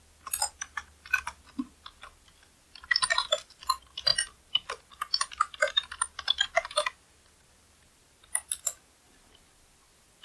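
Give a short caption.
Typing on a computer keyboard: runs of quick key clicks broken by short pauses.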